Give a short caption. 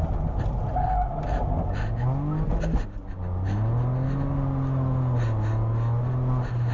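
Volkswagen Polo driven hard, heard from inside the cabin: the engine revs rise and fall.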